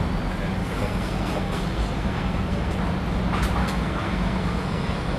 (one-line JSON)
{"title": "Victoria Square, London. - Victoria Square Building Work.", "date": "2017-06-30 12:48:00", "description": "Victoria Square is usually a quiet spot in the middle of London. However, on this occasion there was building work taking place at one of the properties. Also one or two impatient drivers. Zoom H2n.", "latitude": "51.50", "longitude": "-0.14", "altitude": "16", "timezone": "Europe/London"}